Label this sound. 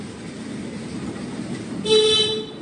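vehicle horn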